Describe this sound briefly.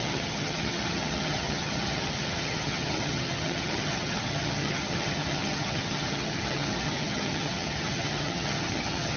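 A waterfall about 20 m high pouring into a rock plunge pool: a loud, steady rush of falling water that never changes.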